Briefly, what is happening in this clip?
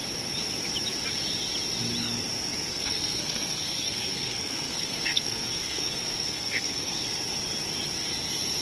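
Steady, high-pitched drone of insects.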